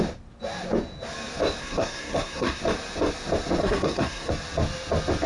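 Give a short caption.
Power drill-driver running at a ceiling light fixture, backing out its mounting screws.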